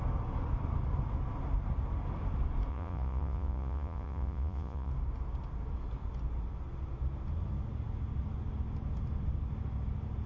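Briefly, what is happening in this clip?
A car's engine and road noise heard from inside the cabin while driving, with a low rumble throughout.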